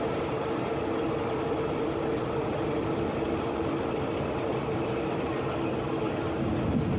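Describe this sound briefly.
Passenger train running, heard through an open carriage window: a steady loud rumble of wheels and engine with a constant hum.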